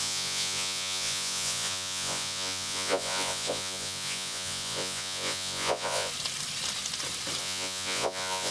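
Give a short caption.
Strips of bacon sizzling in a cast-iron pan over an open wood fire.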